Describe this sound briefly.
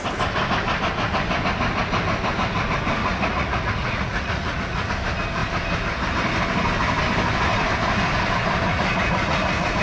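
Durango & Silverton narrow-gauge steam locomotives working hard as they pull a train away: a steady rhythm of exhaust chuffs with steam hiss.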